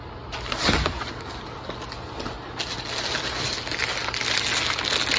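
Plastic bag wrapping crinkling and rustling as a packaged mini backpack is handled and lifted out of a cardboard box, busier in the second half. There is a soft knock about half a second in.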